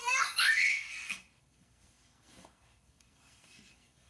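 Toddler squealing and laughing in high-pitched excited bursts for about the first second and a half, then only faint room sound.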